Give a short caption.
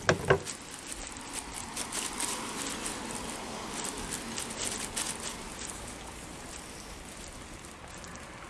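Road traffic and riding noise along a roadside cycle path, with a steady rumbling haze.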